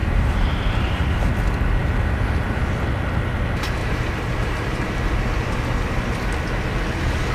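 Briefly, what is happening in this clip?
Steady low rumble with a hiss over it, unchanging throughout.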